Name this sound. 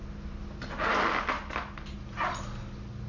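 breathing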